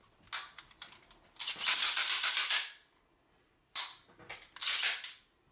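Steel 1911 pistol being handled: a few sharp metallic clicks about half a second in, then longer rasping, sliding metal noises, one from about one and a half seconds in and two close together near the end, the first of those starting with a sharp click.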